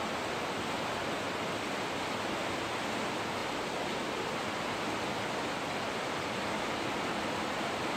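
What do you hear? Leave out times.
Heavy rain falling steadily, an even, unbroken hiss that holds the same level throughout.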